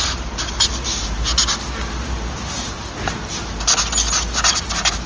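Felt-tip pen drawing lines on paper: faint scratching strokes, a few of them louder, around a second in and again near four seconds.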